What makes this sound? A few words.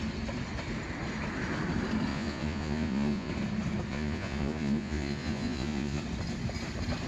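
train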